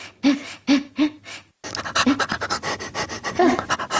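Dog panting: a few slower breaths about half a second apart, then quick rapid panting from about halfway through.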